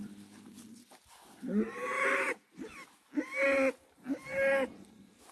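Cattle mooing: a low, steady moo at the start, then three louder, higher bawling calls, the last two short and close together.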